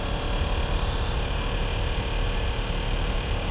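Motorcycle engine running steadily at low speed, mixed with a heavy, uneven wind rumble on the helmet microphone.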